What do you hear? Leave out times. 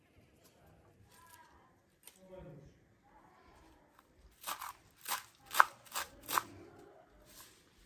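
A kitchen knife chopping fresh herbs on a wooden cutting board.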